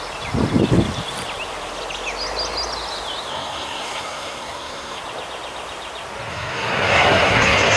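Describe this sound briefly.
Songbirds singing short trills over steady outdoor background noise.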